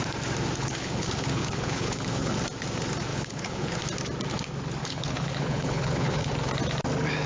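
Footsteps crunching through dry fallen leaves, with a tractor engine running steadily in the background. The engine grows louder near the end.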